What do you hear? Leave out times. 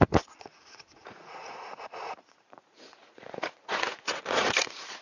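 A few sharp knocks and rubbing as the camera is handled and set down.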